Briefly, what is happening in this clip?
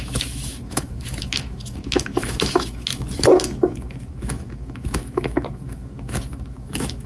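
Serama bantam roosters pecking and tearing at napa cabbage leaves.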